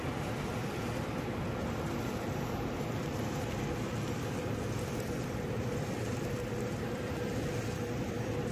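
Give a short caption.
Fried-peanut processing line machinery running steadily: an even, continuous mechanical noise with a constant hum.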